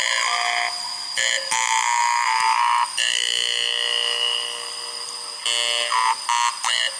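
Hmong jaw harp (ncas) played in short buzzing phrases, its overtones shifting from note to note as the mouth shapes the tune of a spoken verse. About halfway through one note is held for a couple of seconds and fades, then quick clipped notes follow.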